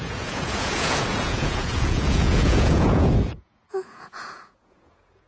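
Ocean waves rushing, growing louder, then cutting off abruptly about three and a half seconds in. A soft, short gasp follows.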